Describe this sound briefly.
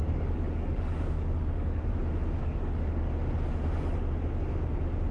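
MAN 4x4 truck's diesel engine running steadily as the truck drives at town speed, a loud, constant low drone.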